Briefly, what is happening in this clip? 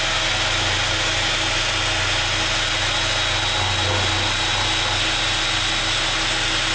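Electric router on a homemade router-lathe copier running steadily, its bit cutting a turning post of rough, green spruce 4x4. It is a steady high whine over a loud rushing noise with no breaks.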